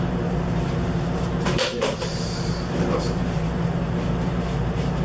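Cardboard mailing tube and the rolled paper poster inside it being handled: two sharp knocks about two seconds in and a lighter one a second later as the poster is drawn out and unrolled, with a brief faint paper rustle, over a steady low hum.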